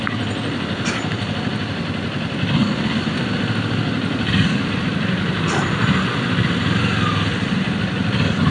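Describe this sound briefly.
Motorcycle engine running in slow, congested city traffic among other motorbikes and cars.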